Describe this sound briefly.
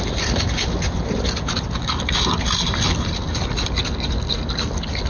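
Raccoons chewing food: a steady run of small crunches and clicks, with a few soft knocks.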